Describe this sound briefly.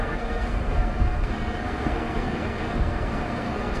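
Fire apparatus engines running in a steady, even drone.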